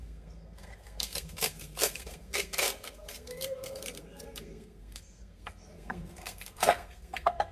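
A dry, split baobab fruit pod being handled and turned over on a plastic tray: scattered dry crackles and taps from its brittle husk, fibres and chalky pulp, clustered between about a half and two and a half seconds in and again near the end.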